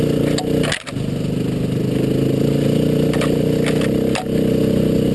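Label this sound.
motorcycle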